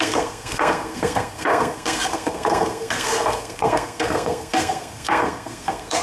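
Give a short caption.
A cooking utensil scraping and knocking against a pan as chopped bottle gourd is stirred and turned over.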